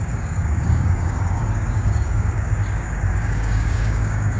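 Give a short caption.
Outdoor ambience: a steady low rumble of wind on the microphone, with a thin, steady high insect trill above it.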